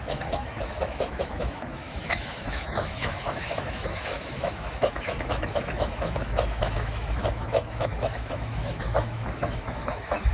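Macaque chewing crunchy bites of raw cucumber: short, irregular crunches and mouth clicks over a low background rumble.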